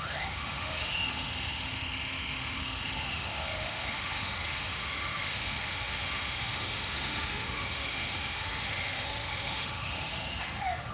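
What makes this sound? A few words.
motor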